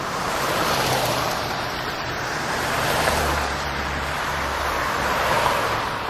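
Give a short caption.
Dense avant-garde orchestral sound cluster from a large wind orchestra with double basses and Hammond organ.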